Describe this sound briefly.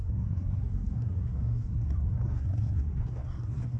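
Water washing along the hull of a multi-person racing canoe as the crew paddles it, over a steady low rumble.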